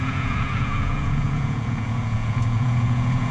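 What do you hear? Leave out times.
Subaru's flat-four boxer engine working hard on a circuit lap, heard from inside the cabin. Its note repeatedly climbs and drops as the car goes through the gears and brakes for corners, over steady wind and tyre noise.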